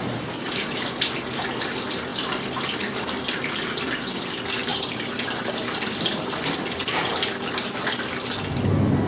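Running, splashing water, steady and dense, starting about half a second in and cutting off about a second before the end.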